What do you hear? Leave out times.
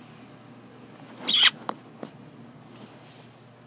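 A few short knocks and scuffs from a horse shifting about in its stall.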